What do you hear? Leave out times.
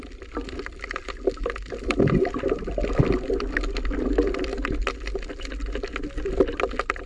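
Muffled underwater water noise and gurgling picked up by a camera in its waterproof housing, with a low rumble and scattered clicks and knocks.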